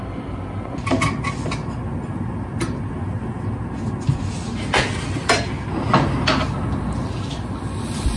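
Aluminium Bialetti Moka Express heating on a gas flame as coffee begins to rise through the spout into the top chamber: a low steady hiss with scattered sharp ticks and pops, several of them in quick pairs.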